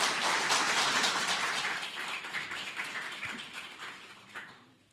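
Audience applauding, loud at first and dying away over about five seconds.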